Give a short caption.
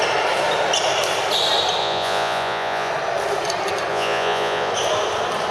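Badminton rackets striking a shuttlecock in a doubles rally, a run of sharp clicks at irregular intervals, with short shoe squeaks on the court surface, echoing in a large hall.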